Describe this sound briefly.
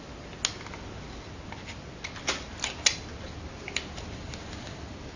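Utility knife blade slicing thin petals into a dry wooden stick.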